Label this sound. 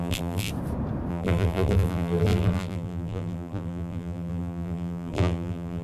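pickup truck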